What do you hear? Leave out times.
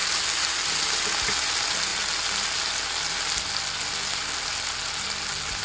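Snail meat frying in butter and olive oil in a frying pan: a loud, steady sizzle as it is stir-fried.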